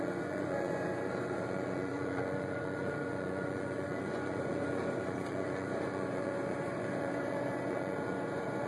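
Hagie self-propelled high-clearance applicator running steadily under way: a constant engine drone with a few faint, steady higher whining tones above it.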